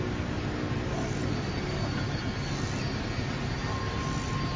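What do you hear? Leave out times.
Diesel freight locomotive approaching, its engine a steady low rumble.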